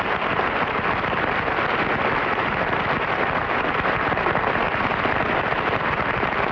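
Studio audience applauding, a steady even clapping.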